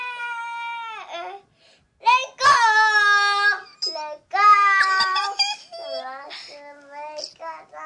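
A young child singing: one long held note, a short pause, then a run of shorter sung notes that drop lower in pitch near the end.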